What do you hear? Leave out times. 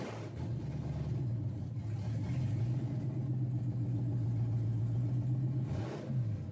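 V8 engine swapped into a Jeep Wrangler JK starting for the first time: it cranks briefly and catches, is revved unevenly a few times.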